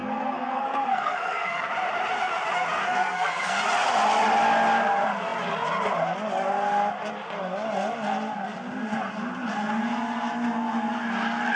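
Two drift cars in tandem, their engines revving hard and wavering with the throttle while the spinning rear tyres squeal and skid sideways through the corner. Loudest about three to five seconds in, as the pair passes closest.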